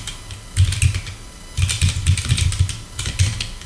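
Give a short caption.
Typing on a computer keyboard in irregular flurries of keystrokes with short pauses between them.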